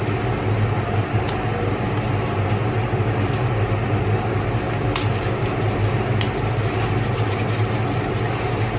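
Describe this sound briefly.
Steady low mechanical hum of room background noise.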